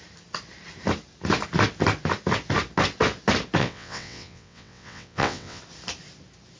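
A hand tapping and dabbing in a plastic paint tray: a quick run of light taps about six a second for a couple of seconds, then a sharper single tap and one more.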